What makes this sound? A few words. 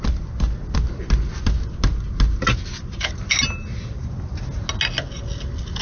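ratchet wrench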